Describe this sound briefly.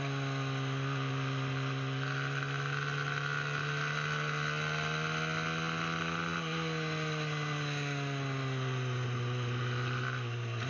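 Mini moto racing motorcycle engine running hard under race load.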